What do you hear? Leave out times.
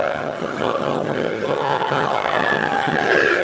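Large marching crowd of speedway supporters chanting and shouting together, loud and continuous.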